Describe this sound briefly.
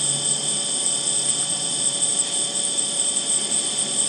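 Steady chorus of crickets and other late-summer insects, several unbroken high trills layered together.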